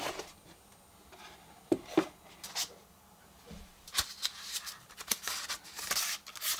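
Cardboard smartphone packaging being handled: a couple of sharp knocks about two seconds in as the box lid comes off and is set down, scattered taps, then scraping and rustling near the end as a card sleeve is slid open.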